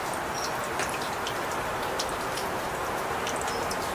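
Steady rain: a constant hiss with scattered individual drops ticking and dripping.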